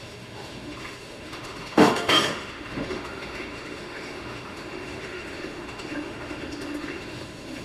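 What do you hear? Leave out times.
Kitchen tap running into a stainless steel sink while dishes are washed by hand, with several sharp clanks of dishes against the sink.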